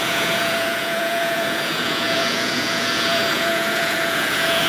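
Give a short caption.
Shark upright vacuum cleaner running over carpet: a steady rushing noise with a steady whine in it.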